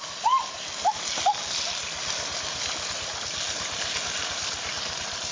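A stream running with a steady hiss. A bird chirps a few short times in the first second and a half.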